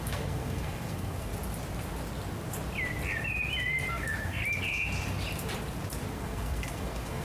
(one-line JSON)
{"title": "rue de Belleville, Paris, France (J-Y Leloup) - Sparse rain & songbird solo in a Paris backyard", "date": "2014-06-30 19:01:00", "description": "The rain ends at the end of the day, around 6PM during summer 2014, and a bird starts to sing, in a peaceful ambiance in an upper Belleville backyard in Paris. Raindrops keep falling on metal and glass. Distant chuch bell.", "latitude": "48.88", "longitude": "2.39", "altitude": "105", "timezone": "Europe/Paris"}